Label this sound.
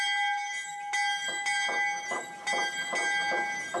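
bell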